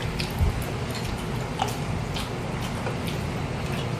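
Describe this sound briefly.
Eating sounds: chewing of fried rice, with scattered light clicks of a spoon against a ceramic plate over a low steady room hum.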